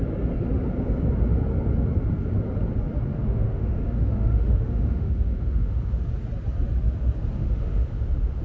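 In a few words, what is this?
vehicle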